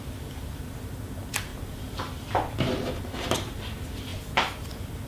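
Cut cardstock pieces being handled and shifted on a work surface: a brief paper slide at the start, then about five light taps and rustles spaced irregularly.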